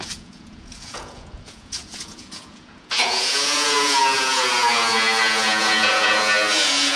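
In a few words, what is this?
angle grinder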